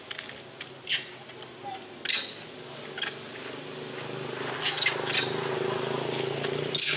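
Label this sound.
animal calls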